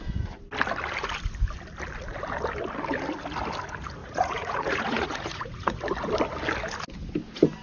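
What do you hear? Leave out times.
Water sloshing and lapping against a moving fishing kayak's hull, an uneven wash with a few light knocks.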